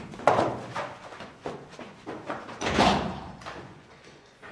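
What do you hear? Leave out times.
Door and handling sounds: scattered knocks and clicks.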